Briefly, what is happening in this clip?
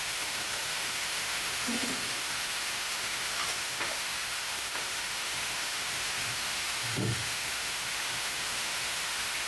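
Long beans and fried tofu sizzling steadily in a non-stick frying pan.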